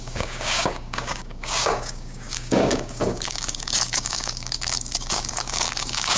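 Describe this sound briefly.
Plastic wrapping on a trading-card pack being torn open and crinkled by hand: irregular crackling and tearing.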